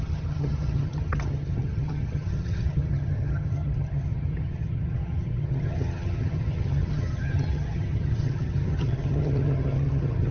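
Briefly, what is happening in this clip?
Outdoor village street ambience.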